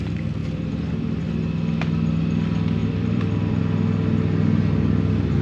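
A steady low engine hum with several pitched lines, slowly growing louder, with a few faint clicks over it.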